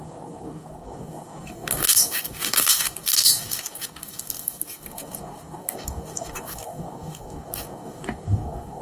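Glossy slime squeezed and squished between the fingers, giving three loud bursts of crackling, popping air pockets about one and a half seconds in, then a few faint pops and clicks.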